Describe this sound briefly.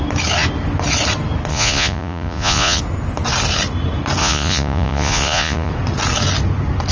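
Steel knife blade stroked back and forth against a handheld abrasive-sheet sharpener (coarse 120- and 180-grit sheets on a wooden strip), giving a rasping scrape.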